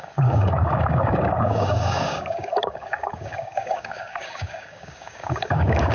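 A scuba diver breathing underwater: the exhaled air bubbles out of the regulator in gurgling, rumbling bursts, one about two seconds long early on and a shorter one near the end.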